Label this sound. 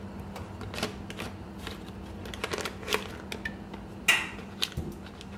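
spoon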